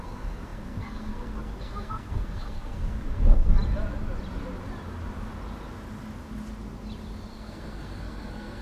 from/behind window, Mladinska, Maribor, Slovenia - spring, woodpecker
16 March 2014, 10:04